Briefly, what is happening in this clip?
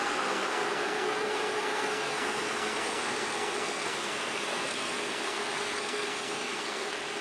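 An electric locomotive hauling a PKP Intercity passenger train past a platform.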